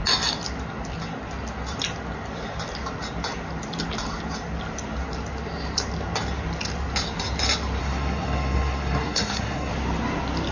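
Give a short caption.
Eating rice by hand from stainless steel plates: scattered light clicks and scrapes of fingers against the metal as the rice is mixed.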